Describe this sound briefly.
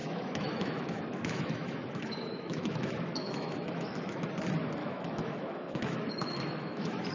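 Basketball game play: the ball bouncing repeatedly on the court floor, with many short high sneaker squeaks scattered through and players' voices in the background.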